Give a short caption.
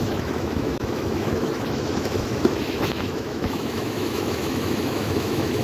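Water running steadily into a pond, with splashing as a buffalo calf is scrubbed and rinsed in it.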